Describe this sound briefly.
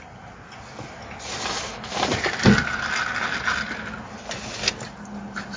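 A plastic fast-food drink cup with a straw is picked up and handled.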